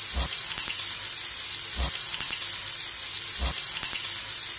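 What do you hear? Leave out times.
Marinated chicken pieces sizzling as they fry in a non-stick pan: a faint, steady high hiss.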